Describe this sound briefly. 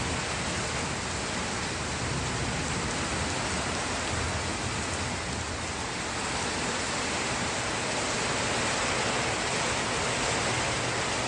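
Steady rain falling, with two low rumbles of thunder.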